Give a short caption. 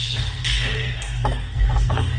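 Table tennis rally: the ball clicks sharply off the paddles and the table in a quick back-and-forth.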